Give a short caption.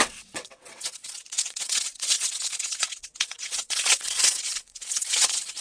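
Foil trading-card pack wrapper crinkling and tearing as gloved hands rip it open, in several bursts of rustle.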